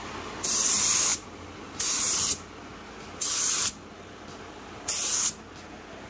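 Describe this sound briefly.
Compressed-air spray gun laying down a first coat of epoxy clear on a hard hat.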